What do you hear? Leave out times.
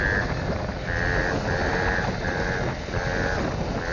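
Piaggio Ciao moped's 49 cc two-stroke single-cylinder engine running under way, its note wavering a little, with a higher whine that cuts in and out many times. Wind rumbles on the helmet microphone underneath.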